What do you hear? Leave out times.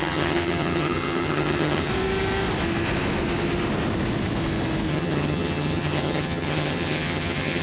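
An engine running continuously.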